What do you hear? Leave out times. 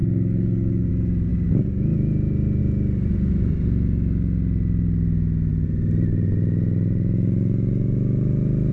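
Indian Scout Bobber's liquid-cooled V-twin running through a Bassani aftermarket exhaust while riding at road speed, its pitch rising and falling with the throttle.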